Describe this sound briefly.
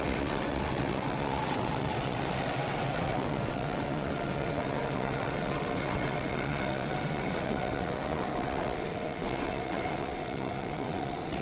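Stockholm metro C6 railcar running at speed, heard from inside the car: a steady loud rumble of wheels on track.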